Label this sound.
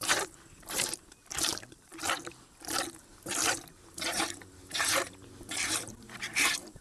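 milking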